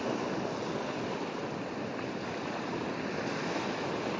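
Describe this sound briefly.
Steady rushing of wind and small waves along the shore.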